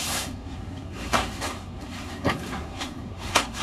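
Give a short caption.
Handling of a small cardboard box and its plastic wrapping.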